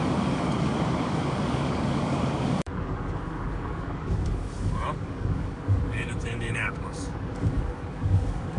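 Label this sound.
airplane cabin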